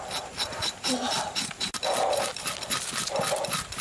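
A knife sawing and scraping through a crocodile's scaly hide, in rasping strokes about once a second with sharp clicks between them.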